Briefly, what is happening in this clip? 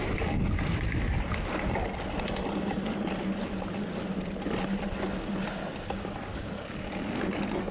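Mountain bike riding fast down a dry dirt singletrack: knobby tyres crunching over loose dirt and ruts, the frame and front suspension fork clattering over bumps, with wind buffeting the microphone.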